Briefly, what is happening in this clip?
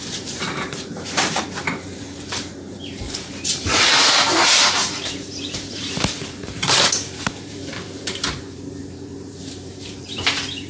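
Handling noise: rustling and knocks from a handheld phone camera being moved about.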